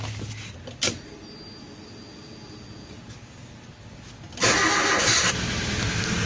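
Freshly rebuilt Toyota Avanza engine cranking and catching about two-thirds of the way in, then running steadily. A single sharp click comes about a second in.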